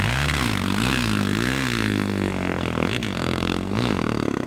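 Sport ATV engine revving up and down over and over as the quad churns through a deep mud hole, with water and mud splashing off the spinning tyres.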